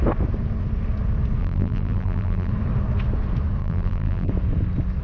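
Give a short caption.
Wind buffeting the microphone of a camera carried on a moving bicycle, a steady low rumble, with scattered light clicks throughout.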